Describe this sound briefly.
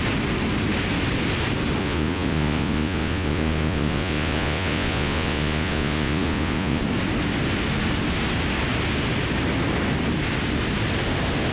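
Loud, steady wind rush over a microphone mounted on the outside of a Socata TB20 light aircraft in flight, with a low rumble beneath it and no distinct engine note standing out.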